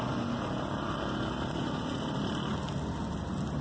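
Steady background noise with a low, engine-like hum running evenly throughout.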